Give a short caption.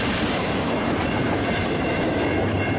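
A freight train rolling past close by, its cars clattering over the rail joints in a steady, loud rumble, with a steady high ringing tone over it.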